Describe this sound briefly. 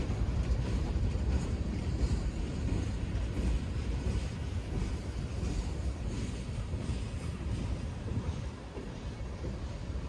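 Freight cars of a mixed freight train, covered hoppers and tank cars, rolling past on steel rails with a steady rumbling rush of wheels on track.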